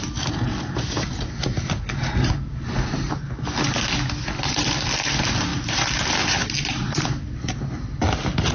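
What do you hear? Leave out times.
Soft, scattered rustles and clicks of trading cards being handled and slid into a thin plastic card sleeve.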